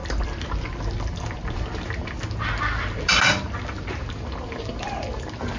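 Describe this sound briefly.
Fish-and-tamarind broth simmering faintly in a wok on a gas burner.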